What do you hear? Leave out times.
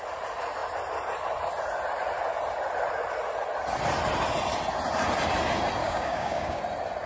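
Freight train cars rolling past on the rails.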